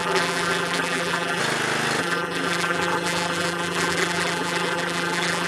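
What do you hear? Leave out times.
Walk-behind brush hog's gasoline engine running steadily as the mower is pushed through tall grass and saplings, its blade cutting the brush.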